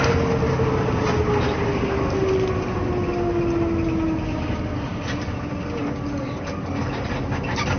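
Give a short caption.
Cabin noise inside an intercity bus on the move: engine and road noise.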